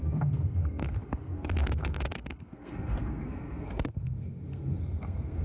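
R160A subway train running on elevated track with a low rumble. A quick run of sharp clicks comes about two seconds in, and a single sharp knock about four seconds in.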